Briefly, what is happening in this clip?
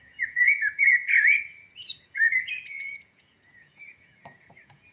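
Recorded birdsong sleep sounds played through the Lumie Bodyclock Shine 300's small built-in speaker: a few short bird samples in turn (the menu lists tropical birds, blackbird and osprey), with chirps and calls and brief pauses and button clicks between them. The last sample is a steady high tone with rapid repeated calls over it.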